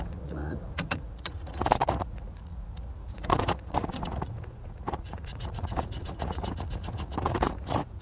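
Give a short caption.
Metal clinks and scrapes of a ratchet and socket being worked on the nuts of a Hustler vertical antenna's aluminium base.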